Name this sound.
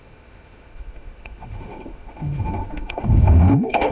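water splashing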